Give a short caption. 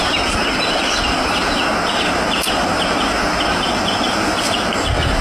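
Birds chirping steadily in many short, quick calls.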